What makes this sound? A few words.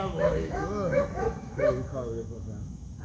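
dog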